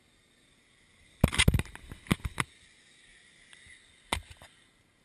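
A quick run of sharp knocks and clicks about a second in, then one more knock near the end.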